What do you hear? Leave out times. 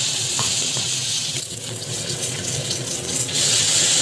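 Hot oil sizzling steadily in a kadai with mustard seeds and freshly added curry leaves, the tempering stage of rasam.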